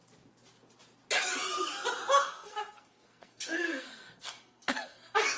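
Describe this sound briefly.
Someone laughing hard in two bouts.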